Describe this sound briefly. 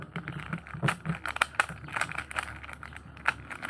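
Hard plastic clicks and rattles of a 3x3 speed cube as its pieces are twisted and pried out to take it apart: a quick, irregular run of sharp clicks.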